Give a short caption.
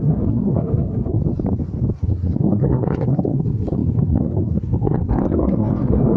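Wind buffeting a phone's microphone, loud and gusting, rising and falling.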